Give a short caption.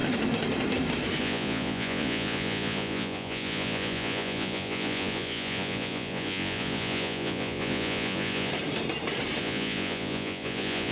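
Long container freight train of Koki flat wagons passing close by, wheels clattering steadily over the rail joints with continuous running noise.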